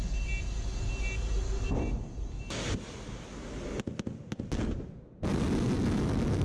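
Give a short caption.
Russian ballistic missile launch.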